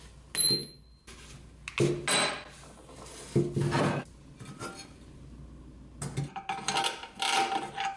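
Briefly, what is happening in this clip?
Hand tools and the rusty pressed-steel parts of an old toy loader clicking, clinking and scraping against each other as it is taken apart. A few separate clicks come first.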